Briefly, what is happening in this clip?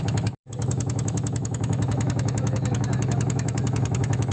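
A small motorboat's engine running steadily as the boat cruises, a loud even low hum.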